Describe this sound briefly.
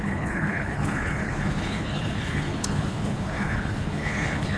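Crows cawing again and again over a steady low rumble.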